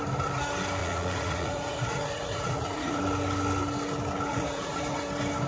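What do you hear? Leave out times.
Rotary tool spinning as the spindle of a homemade CNC engraver, giving a steady whine, while the laser-printer stepper motors driving the X and Y axes buzz in short irregular moves as it engraves.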